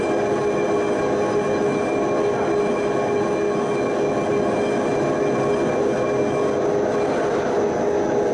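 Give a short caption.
Vertical lathe cutting a spinning steel flange plate: steady machining noise of the tool on the metal with several high tones held unchanged throughout.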